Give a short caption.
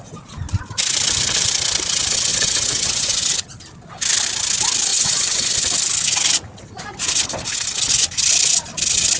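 Hand sanding of a rusty steel office-chair base: abrasive rubbed back and forth along the legs in a steady scratchy hiss.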